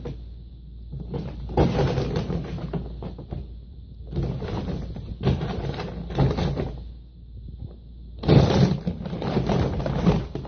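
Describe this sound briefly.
Brown paper bag crinkling and rustling in irregular bursts as a cat rolls in it and bats and kicks at it.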